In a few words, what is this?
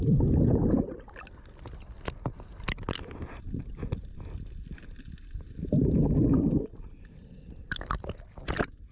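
scuba bubbles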